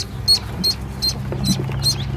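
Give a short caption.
A brood of Muscovy ducklings peeping continuously.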